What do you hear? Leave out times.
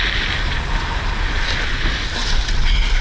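Laser sailing dinghy under way in strong wind: a low rumble of wind on the microphone, with water rushing and splashing along the hull in irregular spells of hiss.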